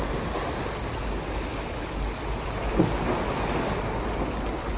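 Sea waves washing against the concrete blocks of a breakwater, a steady surf noise, with a brief knock about three seconds in.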